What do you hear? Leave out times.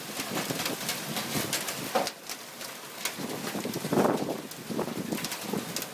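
Hail and heavy rain pelting down in a dense, steady patter full of sharp hailstone clicks.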